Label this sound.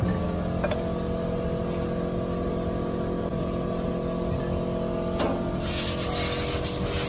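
workshop machinery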